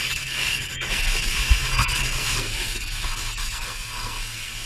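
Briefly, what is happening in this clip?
Snowmobile engine droning steadily ahead while the sled it tows slides over packed snow with a steady hiss.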